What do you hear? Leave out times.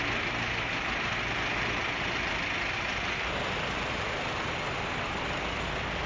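Intercity coach's diesel engine running at low speed as the bus pulls slowly across the lot, its hum gradually fading as it moves away.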